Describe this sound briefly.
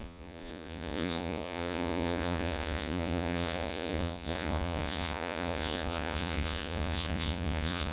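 Mountain bike ridden over rough dirt singletrack: steady wind noise on the microphone and tyre rumble, with frequent rattling knocks from the bike jolting over bumps.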